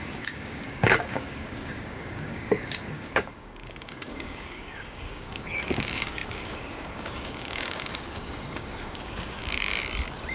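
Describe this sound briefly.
An axe chopping thin branches against a wooden chopping stump.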